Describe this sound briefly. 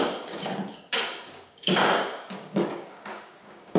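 Hammer driving the nails of wooden carpet tack strip into the floor along the baseboard, in quick runs of sharp blows with short pauses between runs.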